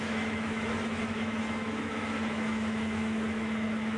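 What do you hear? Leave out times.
Car ferry's engines and machinery running with a steady, loud drone and an unchanging hum. Faint voices of disembarking passengers mix in.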